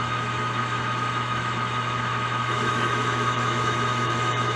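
Steady mechanical hum of running shop machinery, with a constant high whine over it and no change in speed.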